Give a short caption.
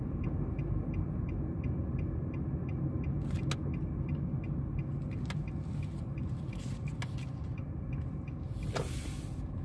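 Steady low engine and road rumble heard from inside a moving car's cabin.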